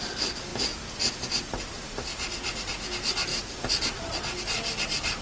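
Colour pencil shading on paper: rapid, short scratchy strokes that thin out in the middle and pick up again near the end.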